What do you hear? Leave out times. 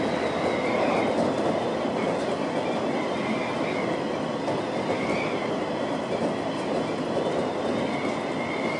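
Chichibu Railway 1000 series (ex-JNR 101 series) electric train running, heard from the driving cab.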